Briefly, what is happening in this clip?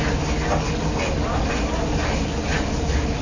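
A wooden spoon stirring and scraping a flour roux in a frying pan on a stove, in many small strokes over a steady low hum.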